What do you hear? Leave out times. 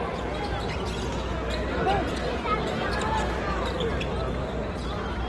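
Live basketball heard from the arena stands: the ball bouncing on the hardwood court and short sneaker squeaks over steady crowd chatter.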